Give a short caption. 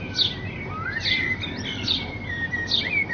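Small garden songbirds calling.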